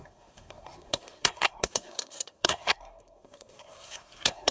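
An irregular run of about a dozen sharp clicks and knocks: handling noise as the camera is moved and pushed in among dry reed stems.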